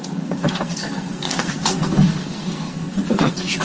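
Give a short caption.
Irregular clicks and rustling of fishing tackle and line being handled on a boat deck, over a faint steady low hum.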